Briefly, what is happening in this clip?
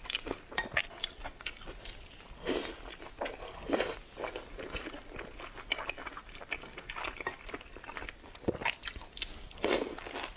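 Close-miked biting and chewing of pan-fried kimchi crystal dumplings, the fried crust crunching, in an irregular string of bites and chews.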